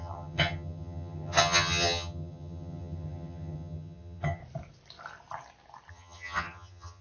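A steel ladle pours hot pickling brine from a pot into a glass mason jar of eggs. There is a splashing pour about one and a half seconds in, and a few sharp clinks of the ladle against the jar and the pot.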